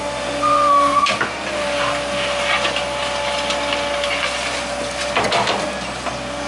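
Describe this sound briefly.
Komatsu PC120 hydraulic excavator running steadily with a constant engine tone while its bucket digs into soft, sandy topsoil, with several sharp clanks and knocks from the bucket and arm as it works.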